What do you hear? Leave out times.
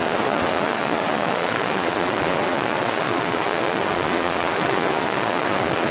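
Fast-flowing river rushing steadily over its bed, a constant, even roar of water.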